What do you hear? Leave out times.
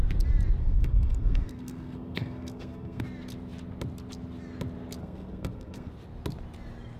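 A hard rubber lacrosse ball thrown against a concrete wall and caught in a lacrosse stick, a long string of sharp knocks and clacks at an irregular pace.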